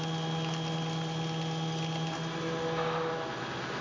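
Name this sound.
milling machine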